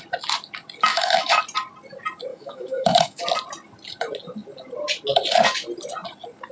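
Kitchen knife cutting into fresh green chillies on a wooden chopping board: irregular short, crisp crunching cuts, the loudest about three and five and a half seconds in.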